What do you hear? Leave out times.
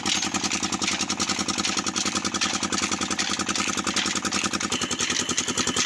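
Small stationary diesel engine running steadily with a rapid, even beat, turning flat belts and line-shaft pulleys.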